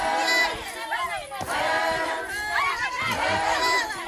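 Maasai women singing together in a loud group chant, many voices at once, with high calls that rise and fall above the singing.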